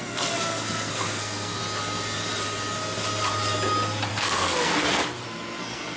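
Breville cold press juicer running on its low setting, its motor humming steadily while produce is pushed down the feed chute. Louder grinding from just under half a second in, and a louder burst of it about four and a half seconds in, after which the low hum drops away.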